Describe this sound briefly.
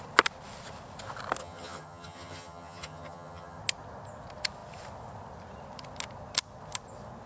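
Screws and drill bits clinking and plastic parts-organizer and bit-case lids clicking while a cordless drill is fitted with a bit: a string of scattered sharp clicks and clatters, irregularly spaced.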